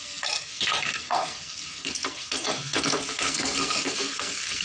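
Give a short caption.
Mutton sizzling as it fries with spices in an aluminium pressure cooker, stirred with a steel ladle that scrapes and clinks against the pot again and again.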